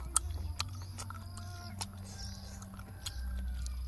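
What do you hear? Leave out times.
Cooked snail shells clicking and scraping against a metal pan and each other as the meat is picked out with a toothpick, with chewing.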